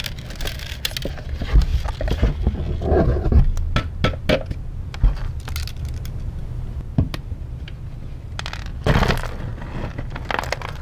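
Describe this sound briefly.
Packed confetti and dust rustling and crinkling as it is dumped out of a clear plastic vacuum-cleaner dust bin into a cardboard box and pulled loose by hand, with small clicks and knocks of the plastic bin throughout.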